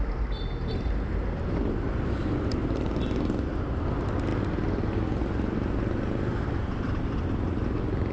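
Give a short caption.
Honda Airblade scooter running while riding through city traffic, with steady wind and road rumble on the microphone and other vehicles passing.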